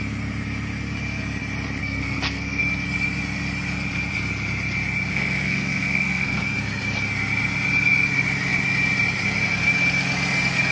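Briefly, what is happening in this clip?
Volkswagen Golf Mk2's supercharged 1.8 16V G60 engine running steadily, as at idle, with a steady high-pitched whine over the engine note.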